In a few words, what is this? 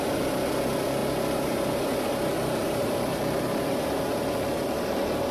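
minigun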